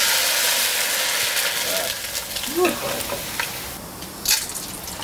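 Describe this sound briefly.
Rice noodles deep-frying in hot oil in a nonstick pot: a steady sizzling hiss of bubbling oil that swells and eases several times, with a few light clicks.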